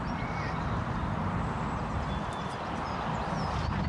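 Steady low rumble of wind on the microphone, with a few faint bird chirps near the start and again near the end.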